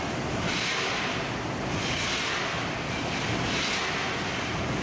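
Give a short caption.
Vertical form-fill-seal bagging machine running in production.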